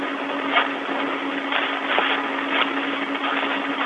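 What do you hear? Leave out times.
Open space-to-ground radio channel between transmissions: a steady hiss with a constant low hum, broken by several short crackles.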